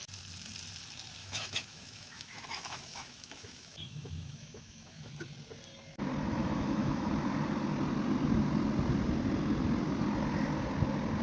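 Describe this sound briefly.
Ridge gourd peel kababs shallow-frying in oil in a flat pan: a steady sizzling hiss with scattered crackles and pops.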